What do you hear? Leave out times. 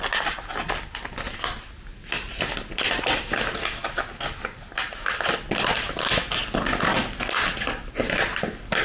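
Plastic packaging of an Air Up scent pod crinkling and rustling in the hands as it is opened, in quick irregular crackles.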